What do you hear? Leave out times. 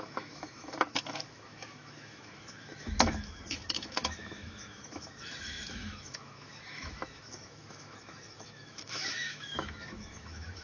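Light clicks and knocks as gloved hands fit small parts to a wooden block on a PVC-pipe frame.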